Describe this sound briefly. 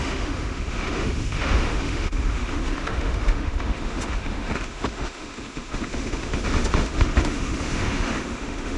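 A 2021 Santa Cruz 5010 mountain bike riding a dirt singletrack trail: tyres rolling over dirt, with frequent knocks and rattles from bumps, under a low rumble of wind on the microphone.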